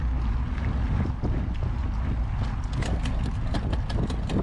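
Sonder Transmitter SX mountain bike ridden along a dirt and gravel trail: tyres rolling and wind rumbling on the body-mounted microphone, with quick clicks and rattles from the bike over rough ground that grow busier about three seconds in.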